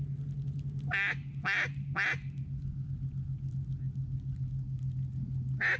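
Hen-duck quacking: two sets of three short, loud quacks about half a second apart, the first set about a second in and the second near the end. A steady low hum runs underneath.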